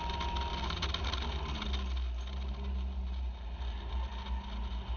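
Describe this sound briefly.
Caterham Seven race car's engine heard from the cockpit at racing speed, rising in pitch as it accelerates and dropping back each time the driver lifts or shifts for a corner, several times over. A deep, steady rumble runs underneath.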